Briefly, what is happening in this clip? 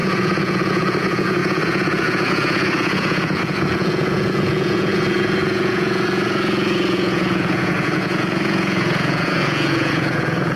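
Vintage motorcycles running as they ride past along a road, the engine note rising and falling.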